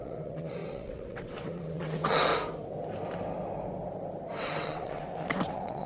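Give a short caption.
A man breathing heavily and sighing, faint, in a few separate breaths.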